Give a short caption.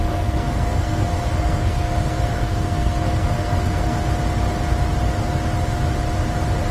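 Steady interior noise of a Bombardier Challenger 350 jet on approach: a deep rumble of airflow over the fuselage and its twin Honeywell HTF7350 turbofans, with two steady hums running over it.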